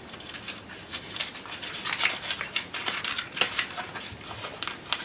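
A small folded piece of paper being unfolded by hand, crackling and rustling in a run of short, crisp crinkles.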